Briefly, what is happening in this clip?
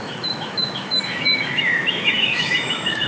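Songbirds singing over the steady babble of a shallow stream running over stones.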